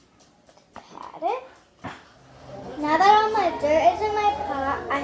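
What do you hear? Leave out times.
A young girl's voice: short vocal sounds.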